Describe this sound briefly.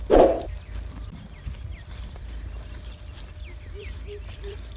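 Outdoor field ambience around grazing cattle and water buffalo.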